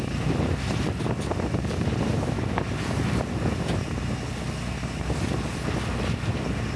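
Wind buffeting the microphone over a motorboat running at speed, with water rushing past the hull.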